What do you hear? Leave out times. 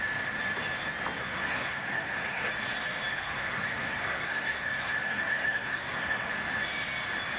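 Steam-driven sawmill machinery running: belts, shafts and roller conveyors giving a steady high-pitched squeal.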